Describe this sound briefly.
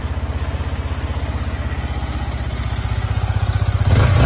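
Yamaha MT-125's 125 cc single-cylinder four-stroke engine idling steadily.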